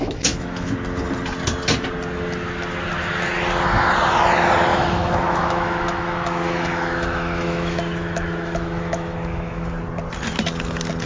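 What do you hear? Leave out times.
A steady low engine hum underneath.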